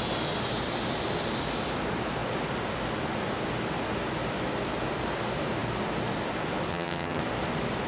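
Steady, even background hiss and rumble, with a brief click near the end.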